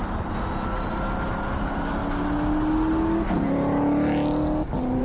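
Twin-turbocharged and supercharged Ford Coyote V8 accelerating under load, heard from inside the car. The engine note climbs, drops sharply about three seconds in and again near the end, the quick upshifts of its paddle-shifted MCO sequential gearbox.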